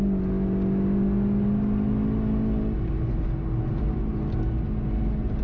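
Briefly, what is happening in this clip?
Volkswagen Golf 7.5 GTI TCR's turbocharged 2.0-litre four-cylinder heard from inside the cabin while driven hard. It climbs in pitch through the gears and drops sharply at each upshift, several times over.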